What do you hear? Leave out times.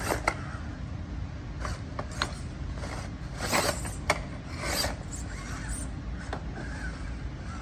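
Traxxas TRX-4M micro RC crawler climbing over rocks: tyres and chassis scraping on stone, with scattered sharp clicks and knocks as it bumps over ledges.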